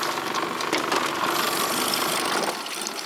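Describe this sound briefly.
Small outboard boat motor idling steadily.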